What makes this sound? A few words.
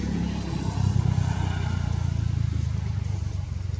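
vehicle engine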